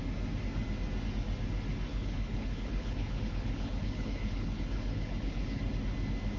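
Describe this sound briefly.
Steady drone of a tractor pulling a grain cart and a Case IH Axial-Flow combine harvesting alongside, heard from inside the tractor cab, with a thin steady whine over the low rumble.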